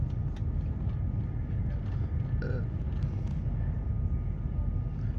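Steady low rumble of a moving passenger train, heard from inside the carriage, with a faint steady whine above it.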